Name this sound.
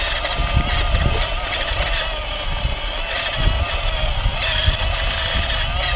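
electric motor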